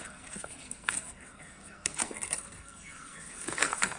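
Brown paper food wrapping crinkling and crackling as a rice packet is unfolded by hand, in a few sharp rustles with the loudest burst near the end.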